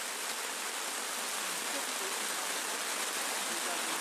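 Heavy rain pouring down in a steady downpour, growing slightly louder towards the end.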